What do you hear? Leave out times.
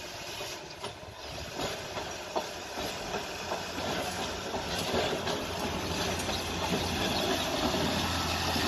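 Rail maintenance vehicle hauling flat wagons passes close on the track, its engine running and its wheels rumbling and clacking over the rails.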